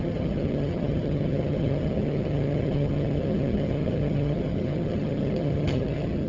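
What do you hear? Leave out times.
A steady low hum, with a few light clicks of a knife against a wooden cutting board as beef is trimmed.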